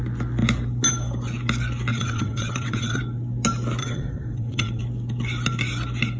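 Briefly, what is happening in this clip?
Metal spoon stirring a lemon, garlic and oil marinade in a ceramic bowl: wet scraping strokes with sharp clinks of the spoon against the bowl.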